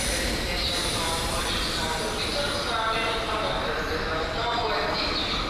Bruxelles, gare du Midi, Voie 3 / brussels, Midi Station, platform 3. A symphony for trains and a lady speaking in the microphone.